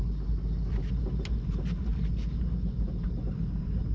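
Boat motor running at idle: a steady low rumble, with a few faint clicks between about one and two and a half seconds in.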